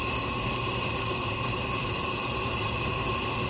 Sound effects > Objects / House appliances
A gas stove igniting.